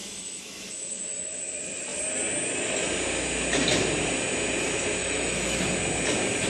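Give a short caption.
Steel fabrication workshop machinery: a steady mechanical rumble that dips briefly.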